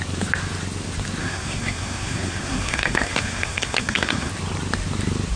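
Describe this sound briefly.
Domestic cat purring steadily and quietly, close to the microphone.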